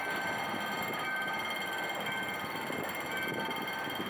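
Passenger train coaches rolling slowly over a level crossing, a steady rail rumble with sharp wheel clacks over the rail joints, the loudest a little after three seconds in. A high warning tone sounds on and off throughout.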